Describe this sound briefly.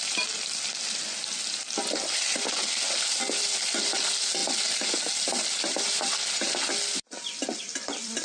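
Sliced onions sizzling as they fry in hot oil in a steel kadai, with a metal spatula scraping and clinking against the pan as they are stirred.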